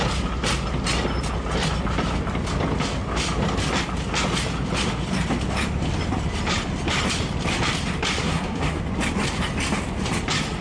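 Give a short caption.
Narrow-gauge Lxd2 diesel-hydraulic locomotive passing with a tourist train: its engine running over a fast, irregular run of wheel clicks as the carriages cross rail joints.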